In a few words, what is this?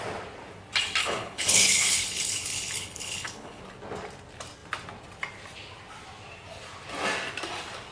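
plastic toy pieces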